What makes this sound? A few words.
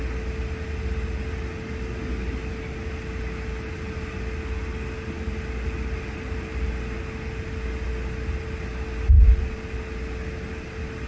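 room hum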